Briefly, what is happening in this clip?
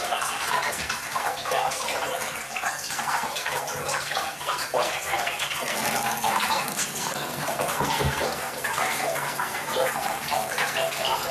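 Tap water running steadily and splashing into a bathroom basin.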